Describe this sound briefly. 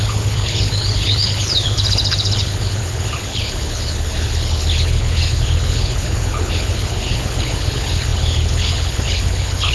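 Many short bird chirps and calls, scattered and overlapping, over a low, uneven rumble.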